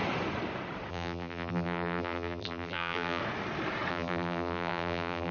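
Surf washing onto a beach, a steady rushing noise that swells a little about one and a half seconds in, with one sharp click near the middle.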